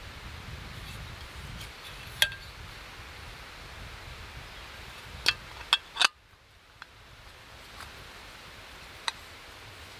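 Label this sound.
insects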